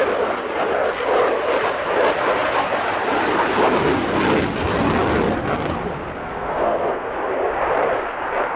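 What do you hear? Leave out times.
F-16 Fighting Falcon's single afterburning jet engine roaring loudly as the fighter flies a display pass overhead.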